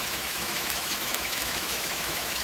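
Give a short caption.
Steady rain falling, an even hiss with many small drop ticks, on a yard that is flooded into a large puddle.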